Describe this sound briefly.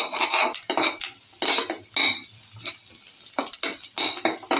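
Spatula scraping and stirring sliced onions and garlic cloves as they fry in oil in a steel pan.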